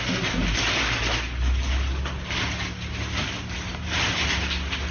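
Plastic grocery packaging rustling in irregular bursts as items are handled, with a few short knocks near the end.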